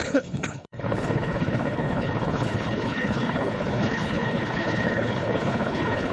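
Military helicopter running on the ground: a steady rotor and engine noise with a fine fast flutter and a steady high whine over it. It starts abruptly about a second in.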